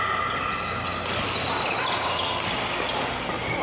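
Badminton doubles rally: players' court shoes squeak on the gym floor, loudest at the start, and rackets hit the shuttlecock sharply about three times.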